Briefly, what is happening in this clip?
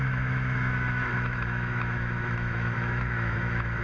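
KTM 125 Duke's single-cylinder four-stroke engine under way, heard from on the bike.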